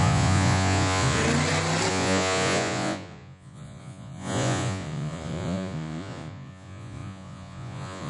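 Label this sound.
monster truck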